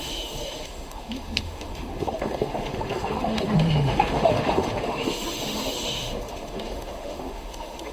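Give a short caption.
A scuba diver breathing through a regulator underwater.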